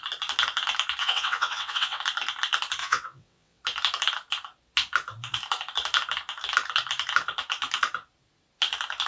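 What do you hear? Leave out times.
Typing on an Archon RE:AL Platinum FX mechanical keyboard with stock, factory-lubed Durock Lavender linear switches on an aluminium plate.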